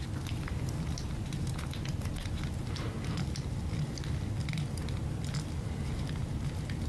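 Fidget cube worked close to the microphone: irregular small, sharp clicks, with a louder click about two seconds in and another near the end.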